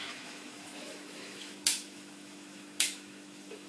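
Two sharp clicks about a second apart from a DSLR camera being handled, over a faint steady hum.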